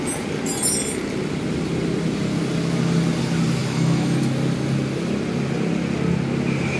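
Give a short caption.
A motor engine running steadily, a low even hum through the whole stretch.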